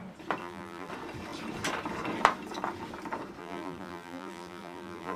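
Baitcasting reel being cranked to wind SpiderWire 30 lb braided line on from a spool turning on the wooden tabletop: a steady rasping whir that starts about half a second in, with scattered clicks.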